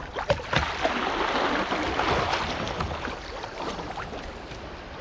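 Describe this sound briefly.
Kayak being paddled down a gentle river: paddle blades dipping and splashing, water lapping at the hull, with scattered knocks and splashes throughout.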